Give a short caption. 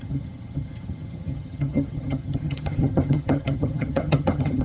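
Silicone spatula stirring thick glue for slime in a ceramic bowl: irregular knocks, taps and scrapes of the spatula against the bowl.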